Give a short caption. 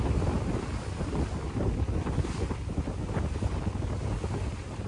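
Wind buffeting the microphone and water rushing in the wake of a charter fishing boat under way, over a steady low hum from the boat.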